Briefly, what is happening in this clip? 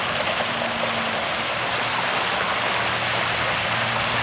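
A large flock of coots pattering and splashing across a pond as they flush, a steady rain-like hiss of many feet and wingbeats on the water, with a faint low hum beneath.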